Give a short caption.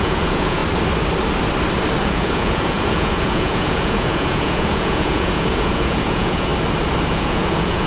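Steady flight-deck noise of a Boeing 737-800 in flight, an even rushing roar that holds the same level throughout.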